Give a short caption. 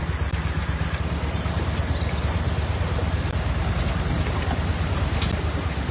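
Motor of a small aluminium flat-bottomed boat running steadily as the boat travels through floodwater, with a constant rushing noise of water and air over it.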